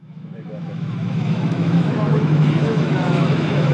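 Outdoor background noise fading in from silence: a steady low rumble, with faint voices from about two seconds in.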